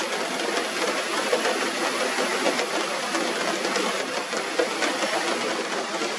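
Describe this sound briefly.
Steady monsoon rain falling through a forest canopy and pattering on broad wet leaves, a dense hiss thick with small drop taps.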